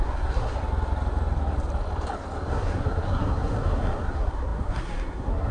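Motorcycle running as it is ridden along a road, with a heavy, steady low rumble.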